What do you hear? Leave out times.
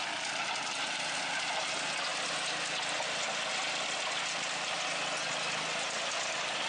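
Simplicity Legacy garden tractor's engine running steadily under load while its rear PTO-driven rotary tiller churns through garden soil.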